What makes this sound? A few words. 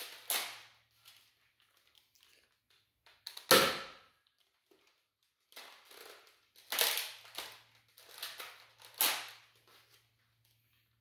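toy blaster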